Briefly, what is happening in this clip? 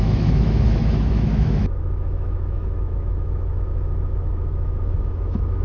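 4WD engine pulling steadily at low speed while wading through a river crossing, with water washing and splashing along the vehicle's sides.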